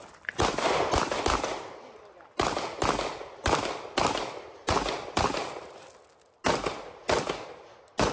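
9mm TISAS MAC 9 DS pistol fired in rapid pairs, about fourteen shots in all, each with a short echoing tail, and a brief pause about six seconds in.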